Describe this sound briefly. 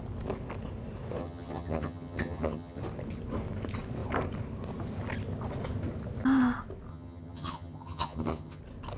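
Close-up chewing and biting of crispy deep-fried chicken gizzards, with many short crunches of the batter.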